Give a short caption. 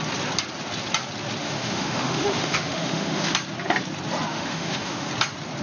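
Sesame-coated banana fritters deep-frying in hot oil: a steady sizzle, with a few sharp clicks through it.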